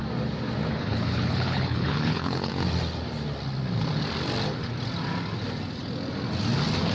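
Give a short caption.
Demolition derby cars' engines running and revving across the dirt arena, their notes repeatedly rising and falling.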